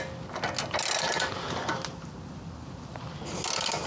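Ratchet wrench clicking in short bursts as it turns the forcing screw of a ball joint press, pressing in a lower ball joint. One burst comes about a second in and another near the end.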